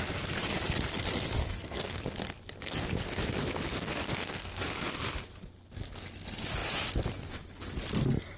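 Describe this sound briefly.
Clear plastic poly bag crinkling and tearing as it is opened and a folded t-shirt is pulled out.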